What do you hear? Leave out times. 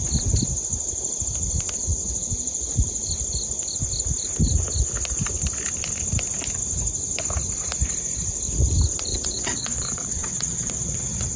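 Steady chirring of crickets and other night insects.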